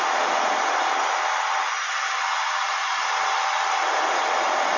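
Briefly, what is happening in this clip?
Mastenbroek 40/20 tracked drainage trencher working as it cuts a drain trench: its engine and digging gear run at a steady level, with a faint high whine on top.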